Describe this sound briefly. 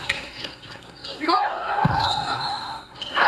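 Live game sound of a basketball game in a sports hall: the ball bouncing on the court while players' voices call out in short bursts.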